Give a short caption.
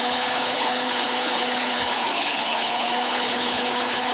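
Countertop blender switched on and running at a steady speed, its motor whining as it blends a milk drink.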